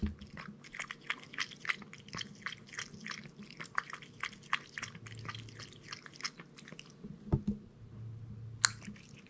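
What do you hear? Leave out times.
Somali cat lapping milk from a ceramic bowl: quick, even wet tongue-laps in runs, broken by a few short pauses when it lifts its head.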